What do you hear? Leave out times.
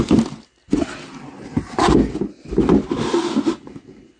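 Hands unpacking a cardboard shoe box: cotton dust bags and paper rustling and shifting.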